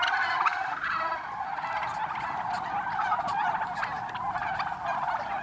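A large flock of domestic turkeys gobbling and calling all at once, a dense, continuous chatter of overlapping calls.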